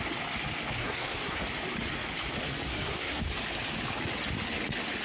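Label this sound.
fountain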